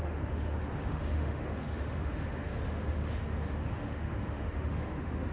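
Steady low rumble of a container freight train rolling away into the distance, with a few faint bird chirps above it.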